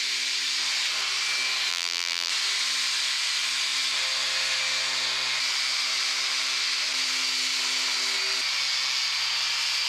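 Makita DBO180Z 18 V cordless random orbital sander running while sanding rough wood overhead: a steady motor hum with a constant hiss from the sanding disc on the timber.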